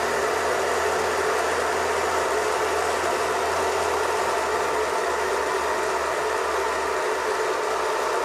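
Baratza Vario flat-burr grinder, fitted with new burrs, grinding coffee beans at espresso fineness: a loud, steady motor-and-grinding noise with a low hum that cuts off suddenly near the end.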